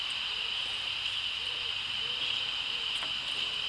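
Steady outdoor ambience: an even high-pitched hiss, with a faint click a little after three seconds in and a sharper tick at the very end.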